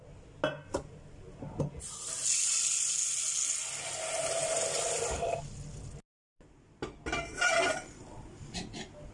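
Tap water running into a stainless-steel pot in a sink for about four seconds, then stopping abruptly, followed by a few clattering knocks of the metal pot being handled.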